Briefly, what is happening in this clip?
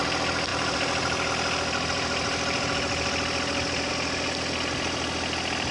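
John Deere 2025R compact tractor's three-cylinder diesel engine idling steadily.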